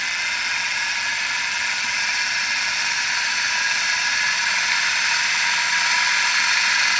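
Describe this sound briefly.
Homemade belt speed-increase drive spinning up: a 120-volt DC motor drives, through two belt stages, an old VCR head drum on ball bearings. The whirring whine grows steadily louder and slowly climbs in pitch as the drum gains speed.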